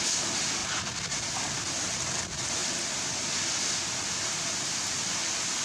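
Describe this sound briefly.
Super cyclone Amphan's storm-force wind and very heavy rain: a loud, steady rush of wind-driven rain.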